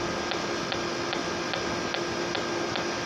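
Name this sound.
leak detector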